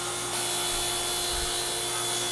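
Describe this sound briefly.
Table saw running with a steady motor whine while it cuts through a hardwood checkerboard panel, in several edited passes.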